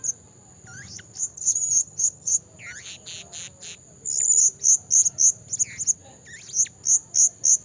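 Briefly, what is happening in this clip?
Blue-crowned hanging parrot (serindit) calling.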